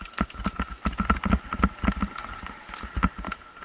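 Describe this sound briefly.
K2 Razorback mountain bike rattling and knocking as it rides fast down a rough dirt trail.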